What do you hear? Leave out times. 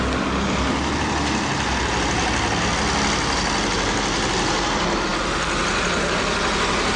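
JCB 414S wheeled loader's diesel engine running under load, its pitch rising and falling as the machine pushes up silage on the clamp.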